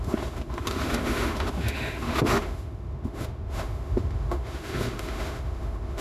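Wind rumbling on the microphone, with one sharp click about two seconds in.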